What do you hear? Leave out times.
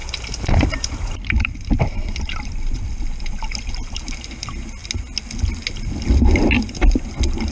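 Underwater ambience heard through a submerged camera: an even background crackle of faint sharp clicks.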